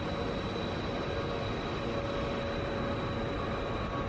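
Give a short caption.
Diesel-hauled freight train heard before it comes into view: a steady low rumble with a faint steady hum, holding level throughout.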